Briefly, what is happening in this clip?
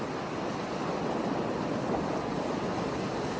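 Rough, stormy sea surf: heavy waves breaking and churning against a rocky shore. A continuous rush of water that rises and falls gently in loudness.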